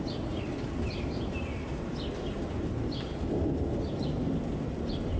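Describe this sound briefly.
Thunderstorm rumbling steadily and low, with a bird chirping over it again and again in short, falling notes.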